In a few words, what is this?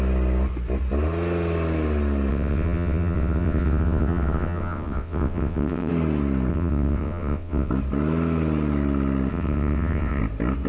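car engine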